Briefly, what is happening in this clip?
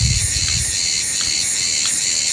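Tropical insect chorus: a steady shrill high-pitched drone.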